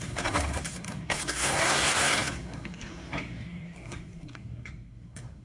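Packing paper in a shoebox crinkling and rustling as it is pulled out, loudest about one and a half seconds in. After that come fainter scattered rustles and clicks as a shoe is handled.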